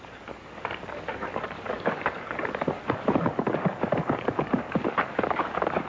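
Hoofbeats of two horses on a packed-dirt street: a rapid, irregular clatter of clops that starts about a second in and grows denser and louder as they are ridden off.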